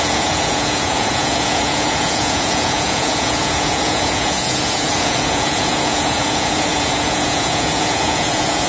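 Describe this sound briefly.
Vertical form-fill-seal packaging machine running steadily while it fills and seals 2.5 kg bags of condensed milk.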